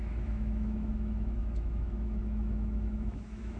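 Car driving along a road, heard from inside the car: a steady engine drone over a heavy low rumble, dipping briefly near the end.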